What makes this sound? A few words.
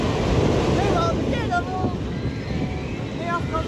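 roller coaster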